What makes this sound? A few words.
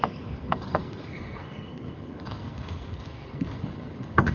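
table tennis ball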